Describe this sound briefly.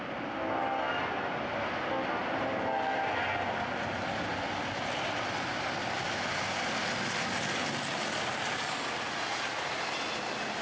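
New York & Atlantic diesel freight train, an MP15AC and a GP38-2, passing close.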